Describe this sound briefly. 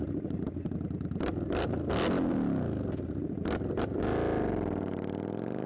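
Indian Scout Bobber V-twin through a Freedom Performance Combat 2-into-1 exhaust, revved and pulling away hard. Its note rises and falls as it rides off.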